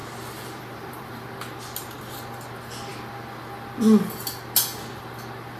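A woman tasting a spoonful of hot dessert, quiet except for a short appreciative "mm" about four seconds in and a faint click just after, over a steady low room hum.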